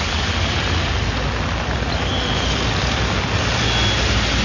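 Road traffic noise from a jam of trucks, buses and cars on a flooded road: engines running in a steady low rumble under a continuous hiss.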